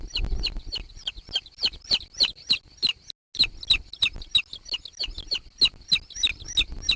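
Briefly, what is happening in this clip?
Booted eagle chicks' begging calls.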